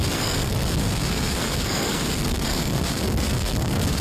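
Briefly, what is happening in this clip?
Loud, steady rush of a large waterfall pouring down a rock face close by, with wind noise on the microphone.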